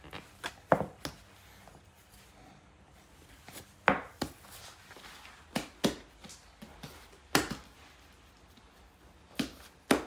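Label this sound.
bread stamp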